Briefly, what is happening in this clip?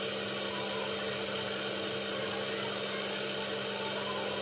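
An electric power tool's motor running steadily.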